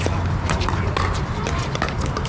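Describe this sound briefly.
Pickleball paddles hitting a hard plastic ball, sharp pops coming irregularly throughout during rallies.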